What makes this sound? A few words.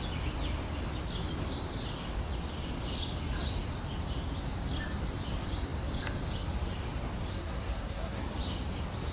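turkey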